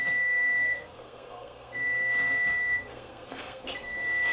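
Kitchen appliance timer beeping: three long, steady, high-pitched beeps of about a second each, about two seconds apart.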